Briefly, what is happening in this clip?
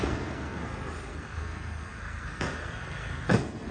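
Firecrackers going off outdoors.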